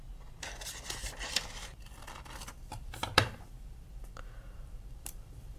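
Scissors cutting a sheet of thin patterned paper: a run of rasping snips about a second in, then light paper handling. A single sharp click a little past the middle is the loudest sound.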